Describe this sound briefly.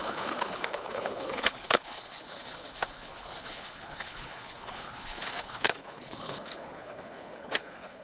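Skateboard wheels rolling over concrete, a steady rough rumble.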